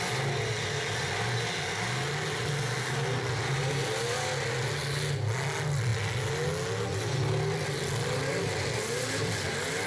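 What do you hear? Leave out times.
Several demolition derby cars' engines revving over and over, their pitches rising and falling across one another without a break.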